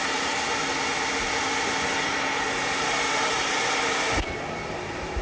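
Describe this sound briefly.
Steady rushing noise with a faint low hum.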